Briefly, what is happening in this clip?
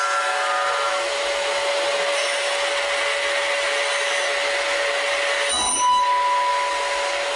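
CNC milling machine cutting titanium with an end mill: a steady whine over a hiss.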